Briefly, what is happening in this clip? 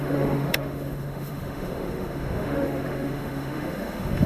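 AH-64 Apache helicopter flying overhead: a steady low drone with the fast chop of its rotor blades.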